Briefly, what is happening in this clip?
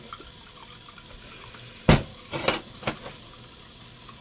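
Kitchen tap running into a stainless steel sink while a bowl is washed by hand, with several sharp clinks and knocks of crockery against the sink.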